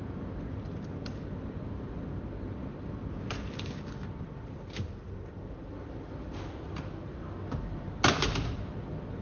A heavy-duty studio door opening and closing from a loud, ambient hallway.